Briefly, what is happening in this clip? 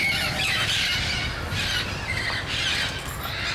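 A flock of parrots squawking and screeching, many harsh calls overlapping.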